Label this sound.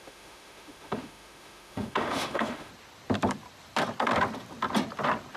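clatter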